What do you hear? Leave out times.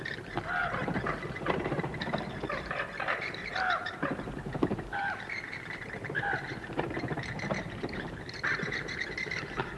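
Bats squeaking in a belfry, short high chirps coming irregularly over a low rumble, with scattered soft knocks and flutters.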